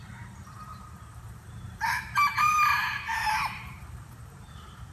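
A rooster crowing once, about two seconds in: a crow of several linked notes, under two seconds long, that drops in pitch at the end.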